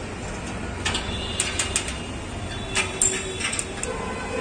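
Scattered sharp metallic clicks and clinks, in two short clusters, over a steady low background noise on a steel-framed construction site.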